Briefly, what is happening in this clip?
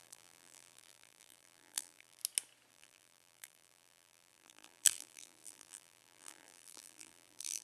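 A metal lock pick and tools working in a picked pin-tumbler lock cylinder: scattered small metallic clicks and scratchy scrapes, irregular.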